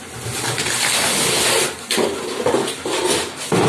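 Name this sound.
plastic packaging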